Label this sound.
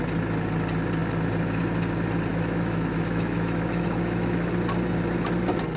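tractor engine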